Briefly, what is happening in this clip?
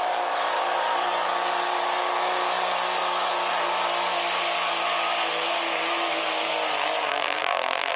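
2005 Dodge Ram pickup's Cummins turbo-diesel engine running flat out while pulling a weight sled, with a steady high turbo whine over the engine.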